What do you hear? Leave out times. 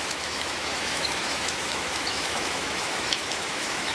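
Steady rain falling on garden foliage and hard surfaces, an even hiss full of many separate drop ticks.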